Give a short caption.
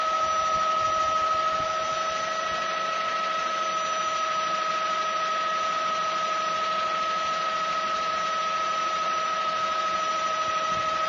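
Helicopter in flight heard from inside the cabin: a steady hum with a whine over an even hiss.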